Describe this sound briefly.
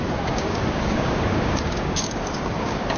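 Street ambience: a steady wash of traffic noise.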